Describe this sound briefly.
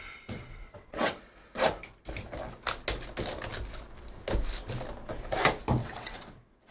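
Cardboard trading-card hobby box being handled and opened by hand: irregular knocks, rubs and scrapes of cardboard as the wrap and flap come open and the foil packs are pulled out.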